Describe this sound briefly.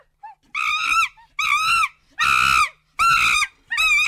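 Macaque calls: a series of short chirping calls.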